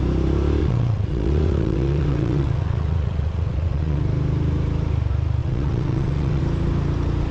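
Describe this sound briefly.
Motorcycle engine running while riding, its pitch rising and falling as the speed changes, over a steady rushing noise.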